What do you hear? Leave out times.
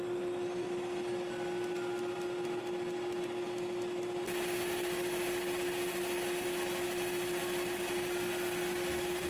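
CNC router spindle running at 16,500 RPM with a 60-degree V-bit, V-carving a wooden board.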